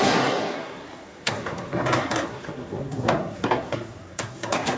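Aluminium body panel being handled and fitted against a body form: a series of separate light knocks and clanks with a short ring, starting about one and a half seconds in and coming every half second to a second.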